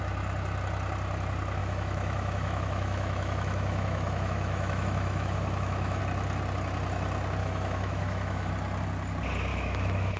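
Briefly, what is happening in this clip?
Tractor engine idling steadily with a low, regular throb.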